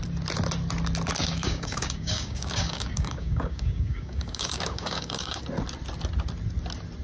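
Glossy plastic toy packaging crinkling and rustling as a Zuru Smashers Dino package is handled and peeled open, with irregular crackles that grow louder about five seconds in.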